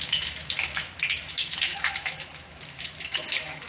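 Cashews frying in hot oil, crackling and spattering irregularly. The nuts were still wet from washing, and that water is what makes the oil spit.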